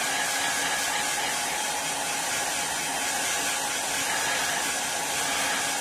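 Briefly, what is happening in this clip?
Handheld heat gun blowing hot air over a wet ink painting to dry it: a loud, steady rushing noise with a thin constant whine.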